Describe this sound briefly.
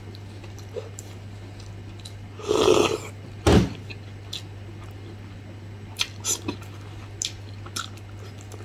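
Close-up mouth sounds of chewing, with wet clicks and smacks, as soft, gelatinous beef skin and tendon from the stewed beef feet are eaten.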